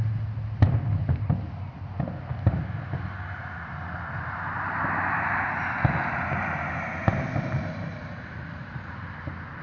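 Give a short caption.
Aerial fireworks bursting.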